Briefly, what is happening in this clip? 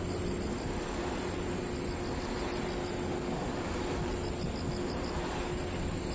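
Grass insects calling: one keeps up a steady high trill.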